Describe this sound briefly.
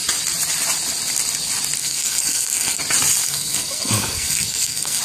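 Bubble wrap and plastic packaging rustling and crinkling as a small cardboard box is unwrapped by hand.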